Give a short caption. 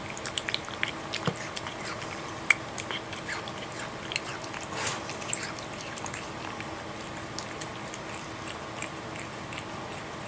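A cat chewing and biting small pieces of fish taken from fingers, with faint, scattered wet mouth clicks over a steady low hum.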